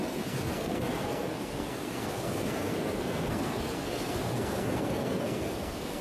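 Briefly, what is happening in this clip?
Sea surf washing onto a beach.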